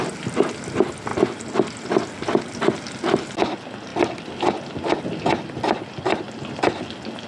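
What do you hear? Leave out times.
Kitchen knife chopping tomatoes and green pepper on a plastic cutting board.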